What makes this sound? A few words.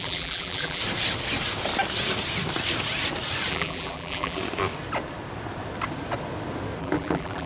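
rubbing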